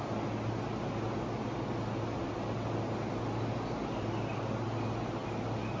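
E531 series electric train standing at the platform with its onboard equipment running: a steady low electrical hum under an even whir.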